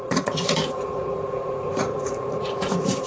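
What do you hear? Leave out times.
Chef's knife chopping onion, zucchini and carrot on a plastic cutting board.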